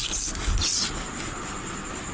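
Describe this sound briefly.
A cloth wiping a whiteboard clean.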